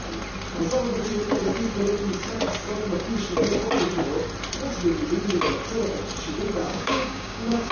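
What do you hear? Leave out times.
Fish balls frying in oil in a small stainless steel saucepan, with a light sizzle. A metal slotted skimmer clinks sharply against the pan as the balls are turned and lifted.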